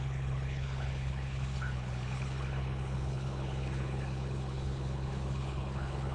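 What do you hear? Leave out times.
A motor running steadily nearby: an even, low drone that does not change in pitch or level.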